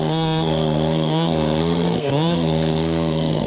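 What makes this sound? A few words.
chainsaw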